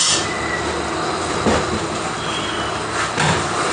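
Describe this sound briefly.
Chicken and vegetables simmering in a metal baking tray on a gas stove burner: a steady low hiss and rumble with a few sharp knocks and pops.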